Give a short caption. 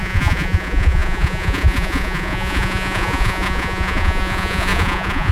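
Steady outdoor background noise: a low rumble with a hiss over it, with no distinct events.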